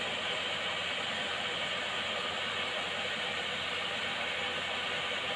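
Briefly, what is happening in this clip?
Yanmar YH850 rice combine harvester running steadily while its unloading auger discharges threshed grain into sacks: a loud, even machine drone.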